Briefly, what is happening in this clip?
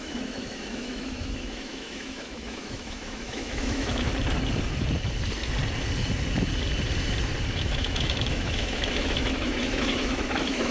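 Wind buffeting the chest-mounted camera's microphone and tyres rumbling over dirt singletrack as an e-mountain bike descends, with a steady hum underneath.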